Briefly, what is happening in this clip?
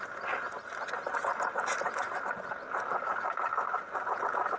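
Steady, busy chatter of farmyard fowl, with sharp knife chops on a wooden cutting board among it.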